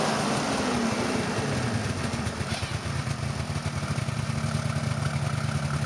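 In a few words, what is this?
snowmobile engine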